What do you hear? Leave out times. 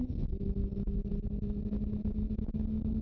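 Kawasaki ZRX400's inline-four engine running under way, with heavy wind rush over the helmet microphone.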